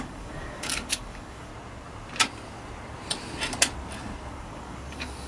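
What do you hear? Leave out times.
Scattered light metallic clicks and taps, about a dozen, from a small spanner working the nuts on a bicycle mudguard's stay fixings as they are checked for tightness.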